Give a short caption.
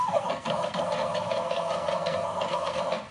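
Stepper motors of a homemade CNC router whining as they jog the spindle carriage along its screw-driven axis. There are a few short moves.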